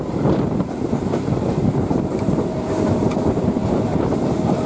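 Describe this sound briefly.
Indian electric multiple-unit local train running at speed, heard from its open doorway: a steady rumble with wheels clicking over rail joints.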